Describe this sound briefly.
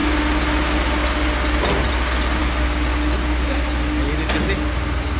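Cartons being loaded into a delivery truck's cargo box, giving scattered knocks and thumps, about nine in all.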